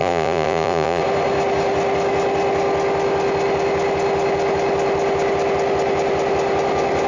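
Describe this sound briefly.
Diesel locomotive engine running inside the engine room: a loud, steady drone with a strong, even hum.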